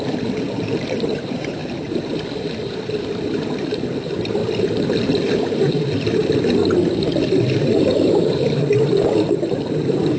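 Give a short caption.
Steady bubbling and rushing water heard underwater, from air streaming out of a surface-fed diving helmet.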